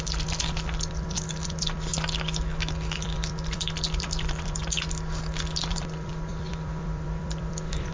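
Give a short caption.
Close-up eating sounds: chewing and biting into kimchi-braised pork back ribs, with many small wet clicks and crunches, over a steady low hum.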